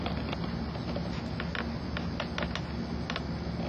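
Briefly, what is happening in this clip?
Scattered light taps and clicks of a dry-erase marker being handled and written on a whiteboard, over a steady low electrical hum.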